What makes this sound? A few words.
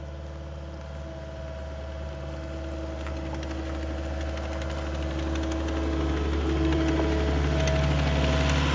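track loader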